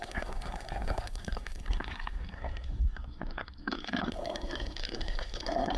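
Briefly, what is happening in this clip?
Water gurgling and sloshing around a camera moving underwater.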